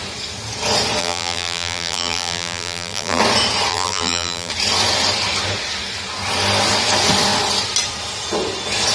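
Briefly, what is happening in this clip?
Chestnut shells being cut and peeled off with a small knife.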